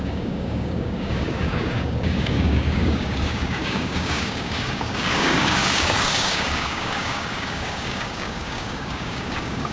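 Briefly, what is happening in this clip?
Car driving slowly on a wet street, heard from inside: steady tyre and road noise with a low rumble.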